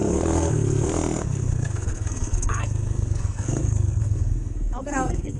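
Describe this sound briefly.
ProTork TR100F mini dirt bike's small four-stroke single-cylinder engine running under way.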